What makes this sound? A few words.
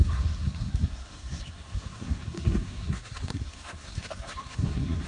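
wind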